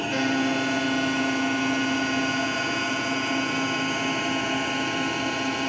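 MR-1 gantry CNC mill face-milling aluminum with a 3/8-inch two-flute carbide end mill spinning at 8000 RPM under coolant spray. The cut makes a steady, even whine with a strong low hum beneath it.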